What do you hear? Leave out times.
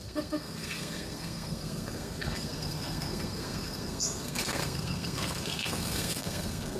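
A steady high-pitched insect drone, with scattered sharp snaps and rustles around a small wood fire.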